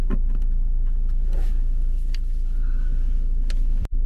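Steady low hum of a car engine idling, heard inside the cabin, with a few sharp clicks and a rustle from handling the plastic phone mount.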